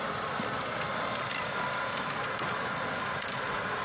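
A child's ride-on kart towing a plastic wagon, rolling over asphalt: a steady rolling hiss of hard plastic wheels on the pavement, with a faint steady hum and scattered clicks and rattles.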